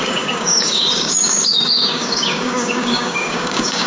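Honeybees buzzing in numbers around an open hive, a steady hum. Birds chirp over it, busiest and loudest between about one and two seconds in.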